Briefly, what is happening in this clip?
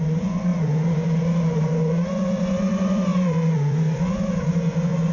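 Five-inch FPV racing quadcopter's brushless motors and propellers buzzing, heard through the onboard GoPro, the pitch dipping and rising as the throttle changes.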